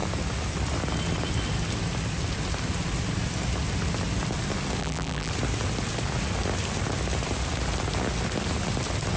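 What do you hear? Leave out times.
Heavy rain falling steadily on paving, puddles and leaves.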